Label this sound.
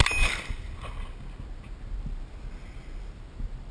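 pistol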